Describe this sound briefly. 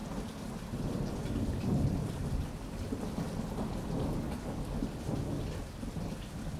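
Large boxing-arena crowd noise on old film sound: a steady hiss.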